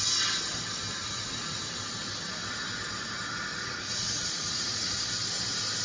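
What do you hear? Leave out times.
Air hissing from a micro gravure coating machine.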